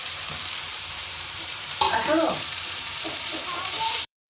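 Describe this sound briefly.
Aloo methi (methi, tomato, boiled potato and peas) sizzling steadily in a kadai on a gas stove while it is stirred with a steel spatula, with a few sharp metal clinks of the spatula against the pan.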